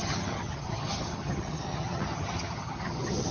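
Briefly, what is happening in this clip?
Gas torch flame hissing steadily as it heats a new ring gear so it expands to slip onto the tractor flywheel.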